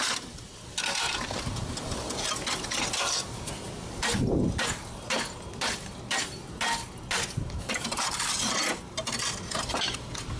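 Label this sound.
hacksaw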